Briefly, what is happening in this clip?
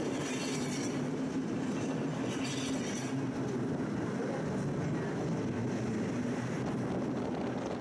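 Electric tram running along its rails, heard from inside the car.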